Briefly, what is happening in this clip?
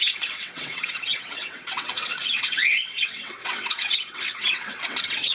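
Aviary birds, budgerigars and zebra finches, chattering with many short overlapping calls and chirps that never let up.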